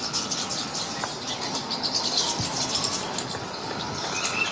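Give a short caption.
Birds chirping and twittering, with insects, in many short high calls.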